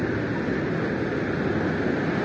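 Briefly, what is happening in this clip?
Ocean surf.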